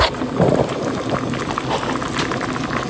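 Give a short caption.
A pot of chicken noodle soup bubbling at a boil, with a steady fine crackle of bubbles.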